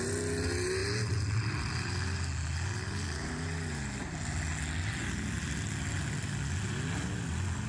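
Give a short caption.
Several demolition derby cars' engines revving up and down over one another, the pitch repeatedly rising and falling as the cars accelerate and back off.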